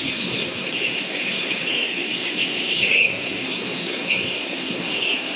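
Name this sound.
birds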